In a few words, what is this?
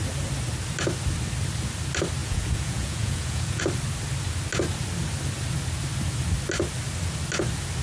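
computer mouse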